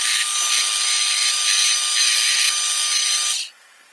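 Drill press spinning a Scotch-Brite abrasive wheel with a wrought iron bracelet pressed against it for buffing: a steady whirring hiss over a steady motor tone, which cuts off abruptly about three and a half seconds in. A few short, high-pitched squeaks follow near the end.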